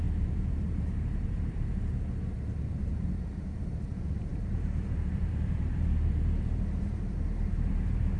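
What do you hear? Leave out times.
Cessna 172 engine and propeller throttled back to idle for a simulated engine failure, with airflow noise, a steady low drone heard inside the cockpit.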